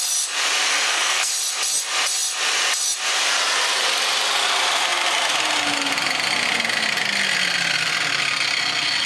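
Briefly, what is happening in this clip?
Angle grinder with a 4.5-inch cut-off disc cutting steel angle held in a vise.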